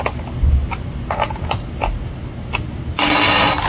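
A few light scattered clicks, then near the end a loud half-second metallic rattle: the saw chain of an Echo DCS-2500T electric chainsaw pulled by hand along its guide bar to check the tension after the adjustment was backed off a quarter turn.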